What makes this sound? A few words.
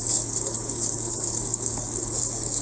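frying food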